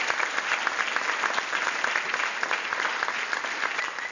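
Audience applauding: dense, steady clapping from a crowd, easing off slightly near the end.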